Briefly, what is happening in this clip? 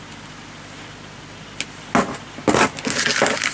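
Paper and card craft pieces being handled on a worktable. A few light taps come first.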